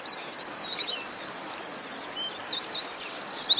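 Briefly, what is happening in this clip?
Small songbirds singing over a soft steady hiss of outdoor ambience: rapid high trills and warbling phrases.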